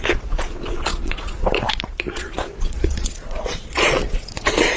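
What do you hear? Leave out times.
Close-miked biting and chewing of a whole blood sausage slathered in chili-oil sauce: wet, sticky mouth clicks and smacks, with several longer wet bursts.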